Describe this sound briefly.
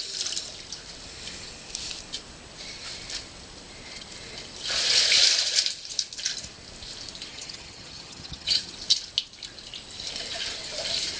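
Caver crawling through liquid mud and water.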